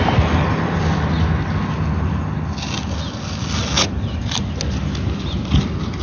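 A road vehicle's rumble fading away as it passes, followed by a few sharp clicks, two of them about half a second apart in the middle.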